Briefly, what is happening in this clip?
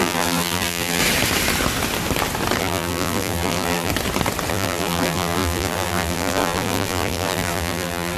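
Steady heavy rain, with dense close drops ticking on hard surfaces.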